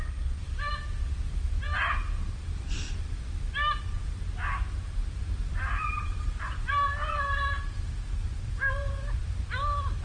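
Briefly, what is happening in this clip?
Rabbit-hunting dogs baying on a chase: a long irregular string of short, pitched yelps, over a steady low rumble of wind.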